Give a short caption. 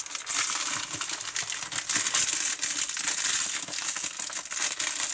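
Thin black plastic wrapping crinkling and rustling as hands grip and turn it, with a continuous stream of small crackles.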